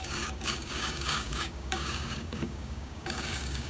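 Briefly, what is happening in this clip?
Metal putty knife scraping across a painted wooden drawer front, spreading paint in several short strokes. The strokes come in two runs, with a pause between them, and are faint.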